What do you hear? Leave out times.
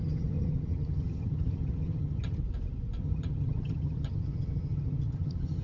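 A semi-truck's engine and road noise heard from inside the cab while driving: a steady low rumble.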